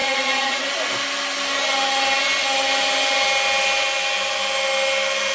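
CNC router spindle running a facing cut across glued-up pine stock: a steady whine of several held tones over the hiss of the cutter in the wood.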